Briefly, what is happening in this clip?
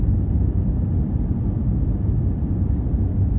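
Steady cabin noise inside an Airbus A319-132 descending to land: its IAE V2500 engines and the airflow over the fuselage, mostly low-pitched and unbroken.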